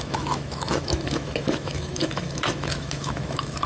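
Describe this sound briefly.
Close-miked eating: a person biting and chewing pieces of chalk dipped in a brown paste.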